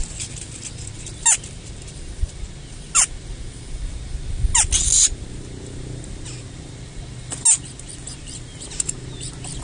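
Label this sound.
bird chicks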